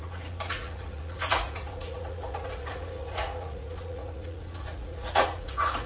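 Handling noises as a LiPo battery pack is worked into an RC car's battery compartment: about five short light knocks and clicks of plastic, the sharpest about a second in and near the end, over a steady low hum.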